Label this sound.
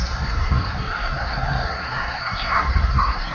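wind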